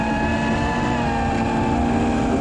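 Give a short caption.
FPV quadcopter's brushless motors whining in flight, several close pitches drifting slowly up and down, over wind rumble on the onboard microphone.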